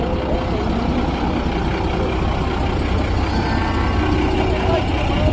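Steady low rumble of outdoor market noise with faint distant voices mixed in, cut off abruptly near the end.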